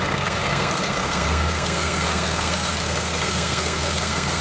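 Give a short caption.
Tractor engine running while a hydraulic tipping trailer raises its bed and gravel slides off the bed in a long rushing pour.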